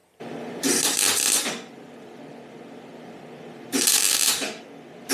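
MIG welder arc crackling in three short bursts, about half a second in, about three and a half seconds in and near the end, as holes in a thin steel scooter legshield are filled bit by bit. A steady low hum runs between the bursts.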